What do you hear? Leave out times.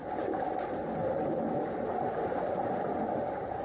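Water rushing and splashing through a narrow rock gully: a steady rush that swells and eases.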